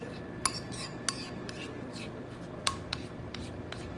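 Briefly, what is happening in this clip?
Metal spoon clinking and scraping against a ceramic bowl while stirring orange food colouring into melted white chocolate.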